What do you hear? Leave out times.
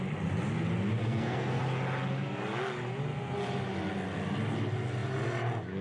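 Several front-wheel-drive stock cars racing on a dirt track, their engines revving up and down over one another, loud throughout.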